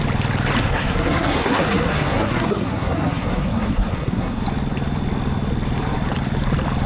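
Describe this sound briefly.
A shantyboat's motor running steadily with a low hum, while water splashes and gurgles along the hull; a few light knocks come through now and then.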